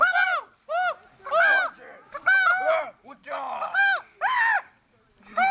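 Young voices making a high, hooting 'secret call': a string of short rising-and-falling hoots, roughly two a second, with a brief pause near the end.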